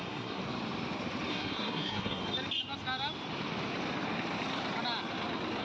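Busy street noise: a steady din of road traffic with overlapping voices of people talking, one voice standing out briefly about halfway through.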